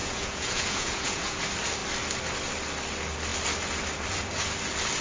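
Plastic freezer bag of baked eggplant pieces rustling faintly as gloved hands press it flat and close it.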